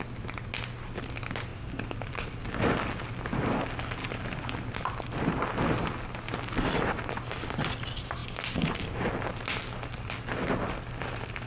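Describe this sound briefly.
Hands crushing and crumbling blue chalk blocks and powder: irregular crisp snaps and crunches as pieces break, mixed with softer gritty squeezing of the powder.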